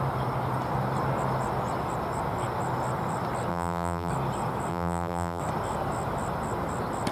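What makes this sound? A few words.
insect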